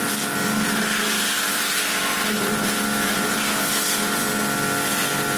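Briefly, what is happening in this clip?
Steam pressure washer running steadily, its jet hissing as it sprays a motorcycle's frame and engine, with the machine's steady hum beneath.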